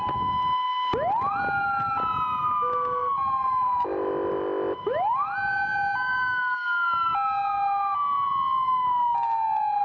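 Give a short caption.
Emergency sirens of a motorcycle escort and the ambulance it leads, loud and overlapping.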